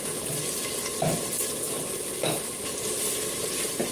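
Ground spice paste sizzling and frying in oil in an open pressure cooker, a steady hiss. A few short sharp taps break in, about one every second or so.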